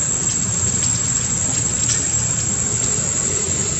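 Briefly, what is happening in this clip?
Steady high-pitched insect chorus, shrilling without a break, over a low rumble.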